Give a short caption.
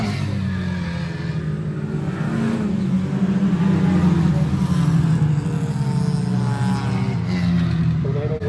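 Engines of a pack of small saloon racing cars running hard around an oval, their pitch rising and falling as they accelerate out of the bends and lift for the turns.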